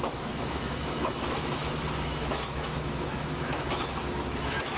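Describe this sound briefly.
R42 subway train rolling slowly along elevated track, heard from the open gap between two cars: a steady rumble with clicking over the rail joints.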